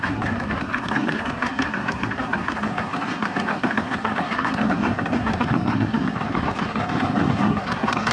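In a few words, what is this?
tractor engine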